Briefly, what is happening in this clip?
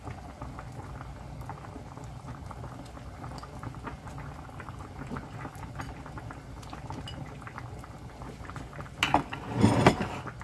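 Spicy fresh-cod stew boiling hard in a stainless steel pot: a steady, dense crackle of bubbling.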